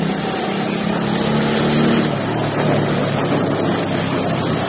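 Motorcycle engine running steadily while the bike is ridden, under a steady rush of wind and road noise. The engine note drops a little just over two seconds in.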